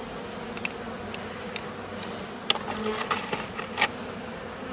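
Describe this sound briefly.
Honeybees buzzing around an open hive, a steady low hum. Scattered short clicks and rustles come from the hands working a wooden frame and a plastic zip tie.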